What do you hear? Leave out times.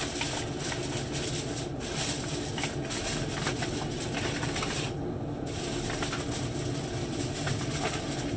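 Aluminium foil crinkling and rustling as it is pressed and folded over a foil pan.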